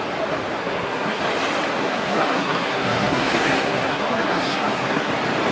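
Ocean surf breaking: a steady rush of whitewater that swells slightly over the first few seconds and then holds.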